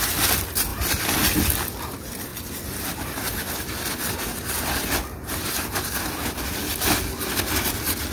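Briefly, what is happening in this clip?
Crumpled packing paper rustling and crinkling as a hand rummages through it in a cardboard box, with a continuous crackle and sharper crunches now and then.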